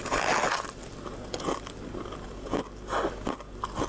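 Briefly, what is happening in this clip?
Hard freezer frost being bitten and chewed: a long run of irregular, crisp crunches.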